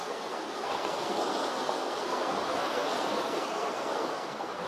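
Steady rush of sea surf washing against a rocky shore, mixed with strong wind.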